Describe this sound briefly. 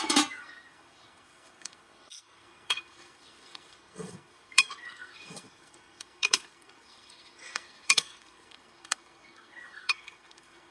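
Metal ladle and spoons clinking against an aluminium pot, a glass dish and ceramic plates while food is dished up, in scattered single clinks.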